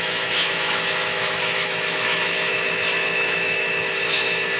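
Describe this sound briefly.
Pressure washer running steadily: a constant motor-and-pump hum with several steady tones, under the hiss of the water jet spraying.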